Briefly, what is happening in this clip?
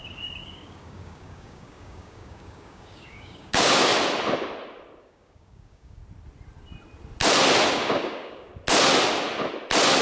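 AR-15 rifle firing four shots: one.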